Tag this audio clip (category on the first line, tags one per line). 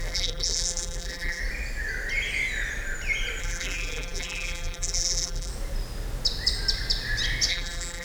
Soundscapes > Nature
alice-holt-forest
data-to-sound
field-recording
sound-installation
nature
Dendrophone
artistic-intervention
weather-data
soundscape
phenological-recording
raspberry-pi
natural-soundscape
modified-soundscape